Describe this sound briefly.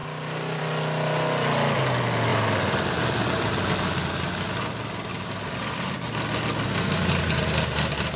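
Lifted GMC pickup's V8 with open headers revving hard under load in deep mud, the engine note rising and falling with the throttle.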